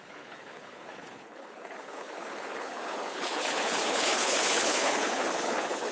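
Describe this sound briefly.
Ocean surf breaking and washing up the shore.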